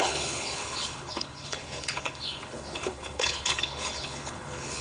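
Fuel injectors and the fuel rail being pressed into place by hand on a Ford 5.0 V8's intake manifold: scattered light clicks and taps, the loudest two close together about three and a half seconds in, over a faint steady low hum.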